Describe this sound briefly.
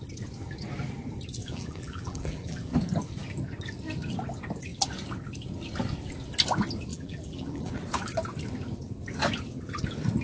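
Irregular drips and small splashes of water in a boat's flooded fish hold, where live hilsa are swimming.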